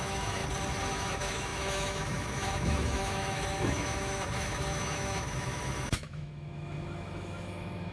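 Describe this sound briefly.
Die-casting machine at work: two long, loud hissing blasts of air, metal knocks and clanks from the mould.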